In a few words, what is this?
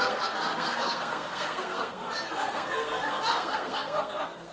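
audience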